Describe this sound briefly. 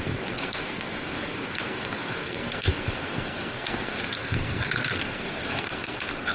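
Cavalier King Charles spaniel chewing a cauliflower floret.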